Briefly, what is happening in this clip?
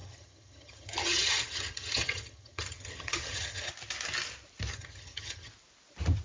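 Disposable-gloved hands rubbing a dry spice rub into a raw skinned rabbit and turning it over on a glass plate: irregular crinkling, squishing handling noise in bursts.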